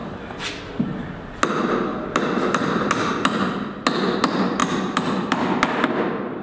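Hammer blows on a timber brace of a plywood column formwork box: a few spaced strikes, then an even run of about three strikes a second, with one last blow near the end.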